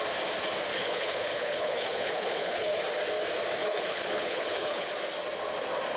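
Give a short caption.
O-gauge model trains running on three-rail track: a steady, even running noise of wheels and motors.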